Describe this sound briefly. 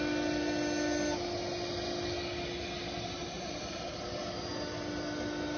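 CNC router spindle running and cutting into a melamine-faced panel, with the dust-extraction hose drawing air through the brush shoe. It makes a continuous whine over a rushing hiss, and the whine steps to a different pitch a few times.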